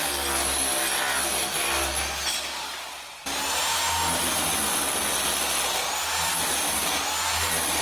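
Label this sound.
power tool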